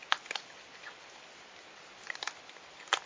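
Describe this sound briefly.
Masked palm civet chewing dry dog food, with sharp crunches at irregular intervals over a faint steady hiss.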